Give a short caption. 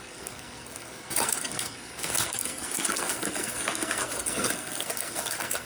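Aluminium foil crinkling and crackling as gloved hands fold and crimp it around racks of sauced ribs, in an irregular run of sharp crackles.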